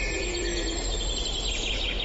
Soundscapes > Nature
5am Dawn Chorus in the Forest (Bedgebury Forest)
📍 Bedgebury Pinetum & Forest, England 12.05.2025 5am Recorded using a pair of DPA 4060s on Zoom F6
birdsong, dawn-chorus, field-recording, long, morning, nature, spring